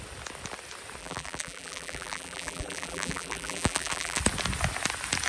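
Rain shower falling: a steady hiss with many sharp drop hits, growing denser and a little louder in the second half.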